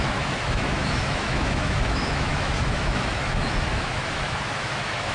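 Wind rumbling on the microphone over a steady wash of small waves on the shore, with a few faint, short, high chirps.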